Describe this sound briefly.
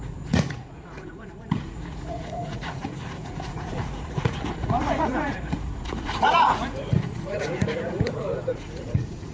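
A volleyball being struck by hands during outdoor play, a few sharp slaps spread through the rally, among players' shouts and talk.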